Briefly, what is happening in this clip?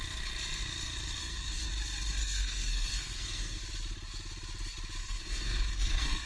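Honda CRF110 pit bike's small single-cylinder four-stroke engine running as the bike rides a dirt trail, the revs rising and falling, under a steady low rumble.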